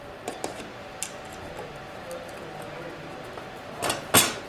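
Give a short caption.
Metal case panels and screws of a mains inverter being handled and fitted together.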